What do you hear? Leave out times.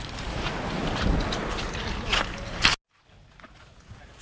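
Footsteps crunching on loose beach pebbles and gravel over a steady noisy background.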